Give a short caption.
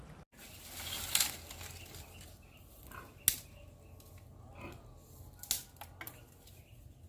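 Dry dead branches being snapped and pulled from a brush pile.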